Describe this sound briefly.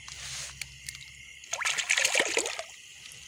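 A hooked catfish thrashing at the water's surface as it is pulled in on a set line.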